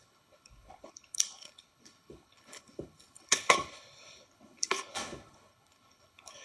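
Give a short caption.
Close-up eating sounds: chewing instant noodles and rice, with irregular sharp clicks of a metal spoon against a plastic bowl and a few short wet slurping noises.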